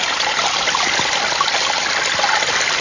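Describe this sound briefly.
Shallow spring water trickling over mossy rocks and into a collapsible water bag set in the flow, a steady close rush of water.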